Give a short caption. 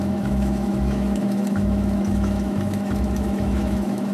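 Battered chicken pieces deep-frying in hot oil in a wok, a steady sizzle with fine crackling. A steady low hum runs underneath.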